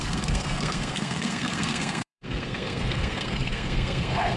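Water running steadily into a stone trough. The sound cuts out completely for a moment a little after two seconds in.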